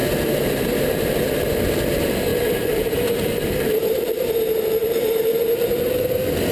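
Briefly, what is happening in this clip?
Electric go-kart's motor whining, its pitch rising on the straights and dropping into the corners as the kart speeds up and slows down, over a steady rush of tyre and wind noise.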